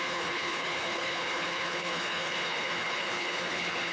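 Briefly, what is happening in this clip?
Freight train of covered hopper wagons rolling past at trackside, a steady noise of wheels on rails with faint high steady squealing tones from the wheels above it.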